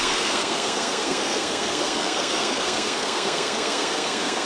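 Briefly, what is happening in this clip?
A steady rushing noise like running water.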